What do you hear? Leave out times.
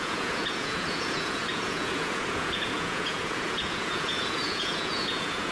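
River water rushing steadily, with forest birds singing over it: many short high chirps throughout and a few quick trilled phrases.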